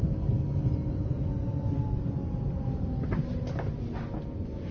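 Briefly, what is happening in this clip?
Copenhagen S-tog Litra SA electric train heard from inside the car: the Siemens GTO-VVVF traction inverter whines in falling pitch as the train slows, over a steady rumble of wheels on rail. Occasional short knocks come from the wheels running over the track.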